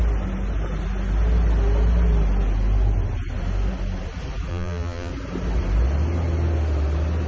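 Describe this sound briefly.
Off-road 4x4's engine running steadily at low revs in low range, with tyres working through mud and puddle water on a rutted track.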